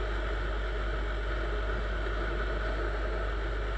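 Viper 200 motorcycle's engine running steadily at cruising speed, heard from the rider's seat, with a steady low rush of wind and road noise.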